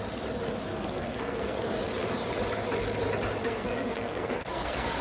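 Bachmann large-scale (G scale) James the Red Engine model locomotive running on its track: a steady whir from its electric motor and gearing, with faint ticks.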